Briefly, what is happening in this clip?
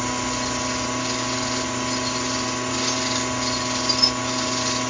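Drill press running steadily while a small cutter surfaces an aluminium amplifier heatsink fed on a cross-slide vise, with light scraping and small ticks of chips over the motor hum.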